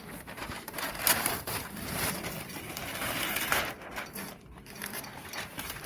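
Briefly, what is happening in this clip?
Scattered light clicks and taps of hands working on the underside of a car bonnet.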